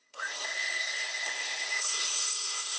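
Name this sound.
miter saw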